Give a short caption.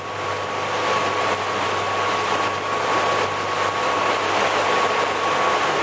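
350 CID V8 MerCruiser inboard/outdrive engine running steadily with the boat under way, a constant drone with a thin high tone running through it, over the rush of the churning wake.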